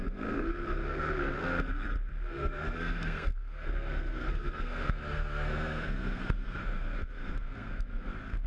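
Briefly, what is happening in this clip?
Honda CRF150 dirt bike's four-stroke single-cylinder engine revving up and falling back again and again as the throttle is opened and shut around a motocross track, with knocks and rattles from the bike running over bumps and a steady rush of wind.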